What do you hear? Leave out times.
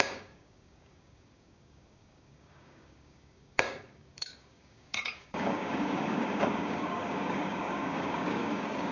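Hammer striking a punch held on a small steel piece on an anvil: one ringing blow.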